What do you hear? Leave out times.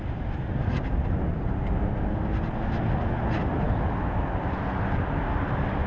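Steady, loud rushing of wind over an action camera's microphone on a moving bicycle, mixed with the noise of road traffic.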